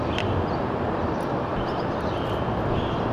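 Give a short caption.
Small birds chirping in short, quick repeated series over a steady rushing noise.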